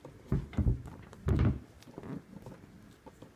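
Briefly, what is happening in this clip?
Irregular knocks and rubbing from hands working a fid and paracord strand through a stiff rope core.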